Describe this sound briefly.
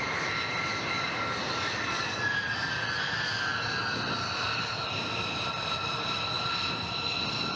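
Northrop Grumman B-2 Spirit bombers taxiing, their four General Electric F118 turbofans each giving a steady high whine over a rumble.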